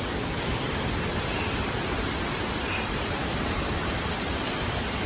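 Steady, even rushing of a waterfall, with no other events.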